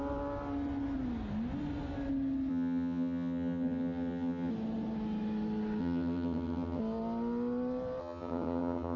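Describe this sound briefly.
Motorcycle engine heard onboard at track speed.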